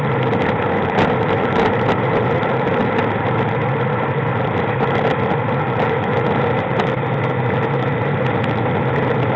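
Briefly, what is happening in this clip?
Engine of the vehicle carrying the camera running steadily at cruising speed, with road and wind noise. The pitch stays even throughout.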